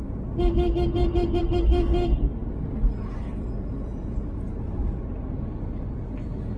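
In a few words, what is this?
car horn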